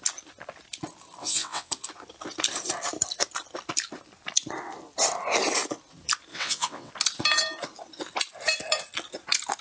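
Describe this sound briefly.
Close-miked eating of wontons in soup: wet chewing and mouth clicks throughout, broken by a few louder slurps as wontons are sucked in.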